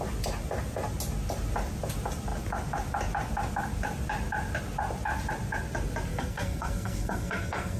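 A spoon scraping and knocking around the inside of a small saucepan as cooked cream of rice is scraped out into a bowl. The short, ringing scrapes repeat about four times a second and stop about seven and a half seconds in.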